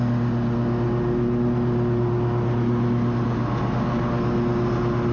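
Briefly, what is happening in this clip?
Lawn mower engine running steadily at a constant speed, a continuous even drone.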